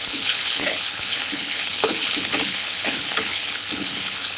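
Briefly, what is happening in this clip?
Chopped onion and garlic with cumin seeds and dried and green chillies sizzling in hot oil in a kadai, a steady hiss. They are being stirred.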